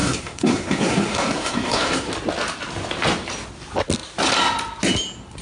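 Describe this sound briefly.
Footsteps and scuffing over a floor littered with broken ceiling tiles and junk, with scattered knocks.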